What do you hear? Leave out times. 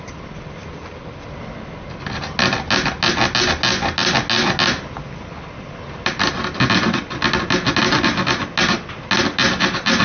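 Hand file rasping on the cut end of a carbon-fibre pushrod, tapering it to a point. The file moves in four bouts of quick back-and-forth strokes with short pauses between.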